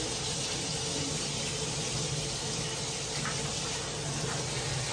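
Kitchen tap running steadily into the sink while rice is being washed, with a brief knock right at the start.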